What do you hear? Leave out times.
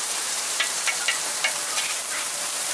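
Burger patties sizzling in oil on a flat steel griddle.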